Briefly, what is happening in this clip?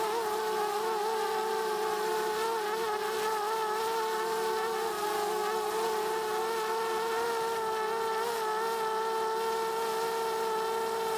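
DJI Mavic Mini quadcopter's motors and propellers whining steadily in flight, heard close-up from a camera mounted on top of the drone.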